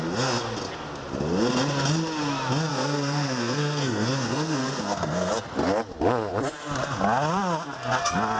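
Enduro motorcycle engine revving hard, its pitch rising and falling about twice a second as the rider works the throttle through mud, with a few sharp revs near the end.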